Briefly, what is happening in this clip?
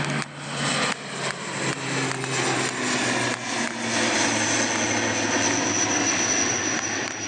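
ATR 72 turboprop climbing out after takeoff.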